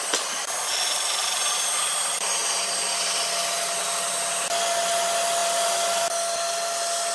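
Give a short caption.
Bandsaw switched on.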